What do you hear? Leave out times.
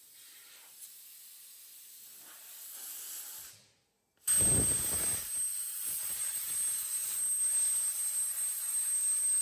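A cutting torch hissing steadily as it cuts through thick steel chassis plate, with a thin high whine over the hiss.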